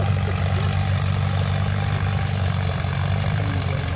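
Antique tractor engine running steadily at low speed, a deep, even drone.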